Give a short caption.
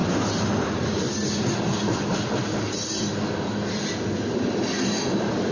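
Freight train cars, steel-coil flatcars and boxcars, rolling past: a steady loud rumble of steel wheels on rail.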